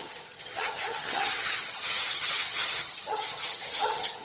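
A dog barking, three quick barks about a second in and several more near the end, over the steady crunch and rustle of footsteps through dry fallen leaves.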